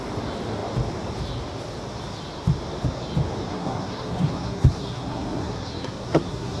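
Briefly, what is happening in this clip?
Steady outdoor background noise broken by about nine soft, low thumps at irregular intervals.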